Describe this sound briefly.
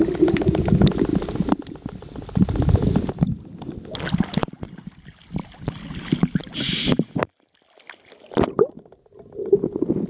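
Muffled underwater sound picked up by a camera in a waterproof housing.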